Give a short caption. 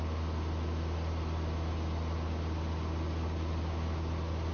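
Cessna 162 Skycatcher's Continental O-200 four-cylinder engine and propeller droning steadily in cruise flight, heard inside the cockpit. The drone is deep and unchanging.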